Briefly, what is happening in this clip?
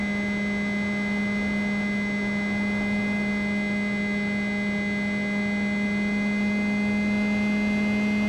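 Electric motor and propeller of a Stryker RC flying wing, heard from a camera mounted on the plane in flight: a steady loud whine over a rush of air.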